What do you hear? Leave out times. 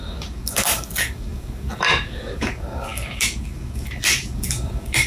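Close-miked eating of snow crab and pasta.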